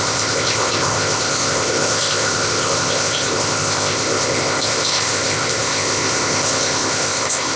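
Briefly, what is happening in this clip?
Bathtub tap running, a steady stream of water pouring from the spout and splashing into the filled tub.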